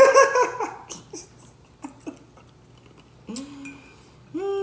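A man laughing: a short burst of quick chuckles about a quarter of a second in, then two brief hummed voice sounds near the end.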